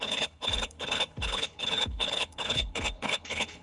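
Flat metal hand file scraping over the ridged metal tube of a vape mod in quick repeated strokes, filing the paint off the ridges.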